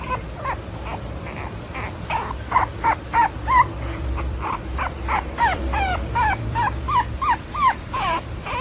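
French bulldog puppy whimpering: a long run of short, high whines, many sliding down in pitch. The whines come faster and louder from about two and a half seconds in.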